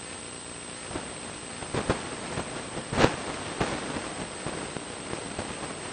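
Steady hiss of recording static with a thin high whine, broken by a few sharp crackles, the loudest about three seconds in.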